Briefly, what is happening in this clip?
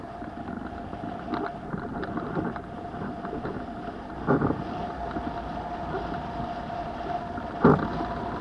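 Wind rushing past a hang glider in flight, with a steady whistling tone held throughout. Half a dozen sharp knocks break through at irregular intervals.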